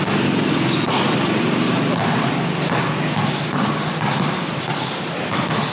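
Basketball being dribbled on a concrete court: sharp bounces at about two a second, unevenly spaced.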